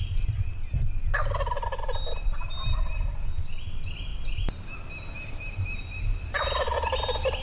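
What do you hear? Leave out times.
Wild turkey gobbler (longbeard) gobbling from its roost.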